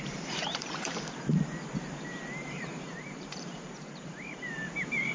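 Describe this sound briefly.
Small birds chirping and twittering in short rising and falling calls.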